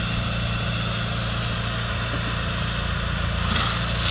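A fishing boat's engine running steadily, a low even drone, with a brief louder noise near the end.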